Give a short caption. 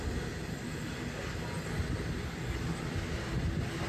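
Freight train's hopper wagons rolling past, a steady low rumble of steel wheels on rail.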